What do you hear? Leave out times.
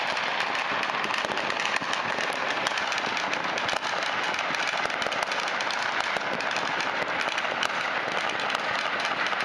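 City-wide barrage of fireworks and firecrackers, countless pops and bangs running together into a dense, unbroken crackle.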